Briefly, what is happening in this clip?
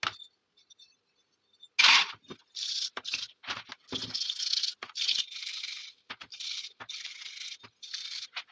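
Brushes scrubbing the metal frame and slide of a .30 bore pistol wet with cleaning liquid: irregular scratchy strokes with small rattles of metal.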